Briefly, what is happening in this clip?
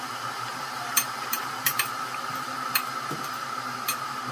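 Scattered light clicks and taps of a wooden spoon against a pan and a ceramic plate as meatballs in sauce are served, over a steady faint hum.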